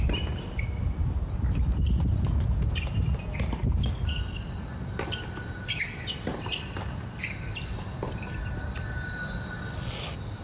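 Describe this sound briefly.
Tennis rally: sharp pops of rackets striking the ball, irregularly spaced, with birds chirping.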